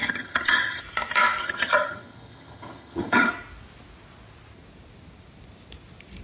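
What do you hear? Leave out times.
Hard plastic items being handled and set down on a table.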